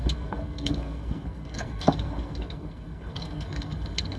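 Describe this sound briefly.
Toyota Corolla DX driving along a rough village road, heard from inside the cabin.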